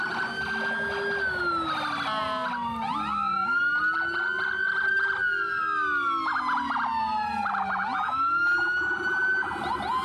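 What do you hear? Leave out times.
Several police escort sirens wailing at once, their pitches sweeping up and down out of step with each other, with short rapid warbling bursts in between.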